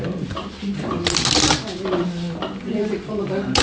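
A handmade wooden loom clattering as it is worked: a half-second burst of rapid rattling ticks about a second in, then one sharp click near the end.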